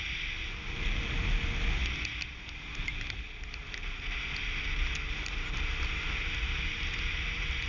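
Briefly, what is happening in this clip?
Sport motorcycle cruising on a wet road: a steady rush of wind and road hiss.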